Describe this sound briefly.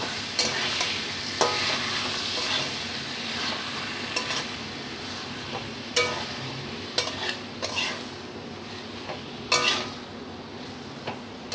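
Boiled, ground banana flower sizzling in hot oil in a metal wok.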